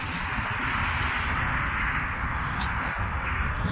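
Wind buffeting the microphone: an uneven low rumble under a steady rushing noise.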